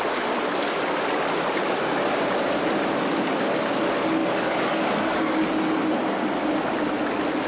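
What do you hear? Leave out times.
Muddy, fast-flowing river rushing over rocks and shallow rapids: a steady, loud rush of water.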